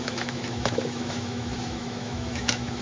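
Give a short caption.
Bubble wrap and plastic packaging being handled and pulled off a taped cardboard parcel: soft crinkling with a few sharp clicks and taps, over a steady low hum.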